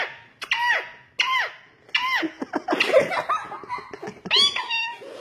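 A young girl giggling in a string of high-pitched squeals, about one a second, growing louder near the end.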